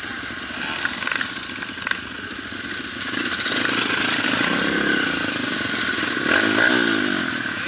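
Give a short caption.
Several dirt bike engines running at idle.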